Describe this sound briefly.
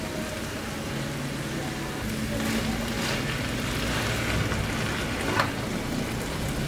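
Vegetables sizzling in a frying pan on a gas stove as a spatula stirs them, with brief scrapes of the spatula against the pan.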